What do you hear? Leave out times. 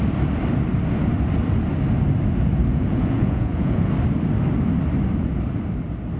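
Mount Yasur's volcanic vent erupting, jetting gas and lava spatter in a sustained burst.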